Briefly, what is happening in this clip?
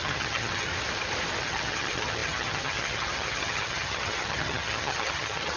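Heavy rain falling steadily, with rainwater gushing from a gutter downspout onto flooded ground.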